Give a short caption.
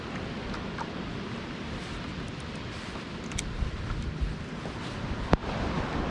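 Wind buffeting the microphone over sea water lapping around the kayak, a steady rushing noise, with a few short sharp clicks scattered through it.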